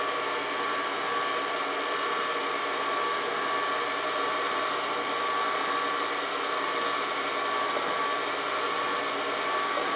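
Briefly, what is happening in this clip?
Brown & Sharpe surface grinder running steadily while it warms up, a constant machine hum from its wheel spindle and hydraulics; when it sits it takes in air, which running works out.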